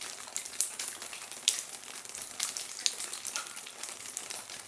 Into an underground cement mine, water is falling on rocks. It makes calcite concretions.